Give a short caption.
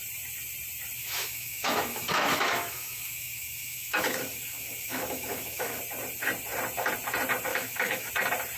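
Scattered light clicks and taps from hands working at a chrome wheel.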